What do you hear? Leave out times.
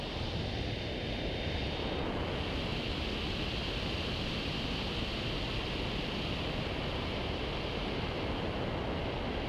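Loud, steady rush of airflow over a camera mounted on the wing of a glider in flight.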